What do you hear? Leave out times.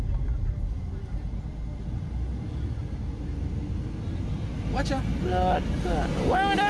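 Low, steady rumble of a car's engine and tyres heard from inside the cabin while it drives slowly in town traffic.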